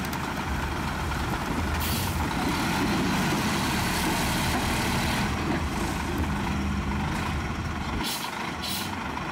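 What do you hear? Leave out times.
Heavy diesel earthmoving machinery working under load, engine pitch rising and falling as it pushes and eases off. A few sharp metallic clanks and a brief hiss break through the engine sound.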